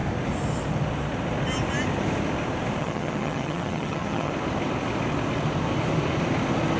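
Steady motor-vehicle noise: an engine running, with a low hum that becomes clearer from about two and a half seconds in.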